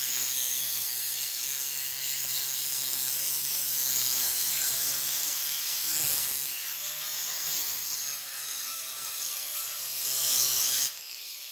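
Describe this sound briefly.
A 4.5-inch angle grinder grinding into the steel top edge of a pickup truck door, its motor pitch wavering under load.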